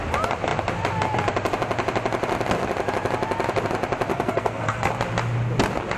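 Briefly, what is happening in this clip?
Blank gunfire from a staged battle: a dense, unbroken clatter of machine-gun and rifle shots.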